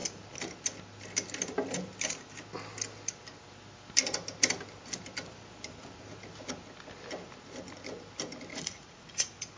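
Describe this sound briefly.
Hand tools working metal fittings while the foot-control cover is taken off a Kubota B2920 tractor: spells of rapid metallic clicking and clinking as bolts are loosened and the knob and arm are worked free, with short pauses between.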